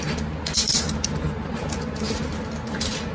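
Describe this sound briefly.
Trading cards being handled and flipped through by hand.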